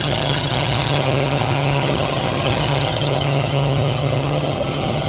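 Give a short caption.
Diesel engines of a backhoe loader and a Massey Ferguson 7250 tractor running steadily.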